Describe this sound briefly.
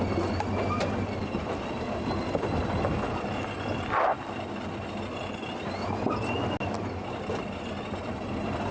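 Off-road 4x4 crawling down a rocky slope.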